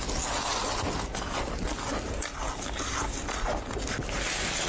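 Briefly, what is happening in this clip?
Freezer frost being scooped with a plastic scoop and chewed: a dense, continuous crunching and crackling made of many small sharp ticks.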